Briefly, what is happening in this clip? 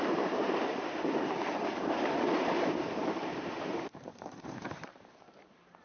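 Loud, steady rushing of a snowboard ride through powder snow.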